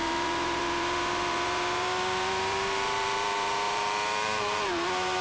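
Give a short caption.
Suzuki GSX-R sportbike engine pulling hard at high revs, its note climbing slowly.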